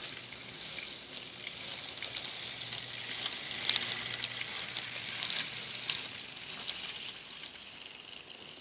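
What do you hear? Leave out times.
HO-scale model train rolling past on sectional track.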